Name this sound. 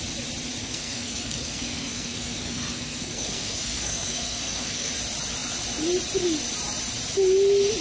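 water spray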